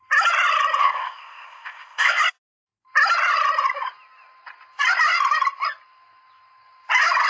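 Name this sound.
turkey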